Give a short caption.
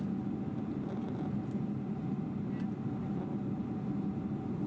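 Steady cabin noise of a Boeing 747-400 in flight: a low, even rush of airflow and engine noise, with a faint steady tone running through it.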